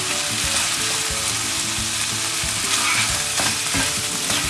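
Diced chicken in tomato paste sizzling in a nonstick frying pan, with a wooden spatula stirring and scraping against the pan.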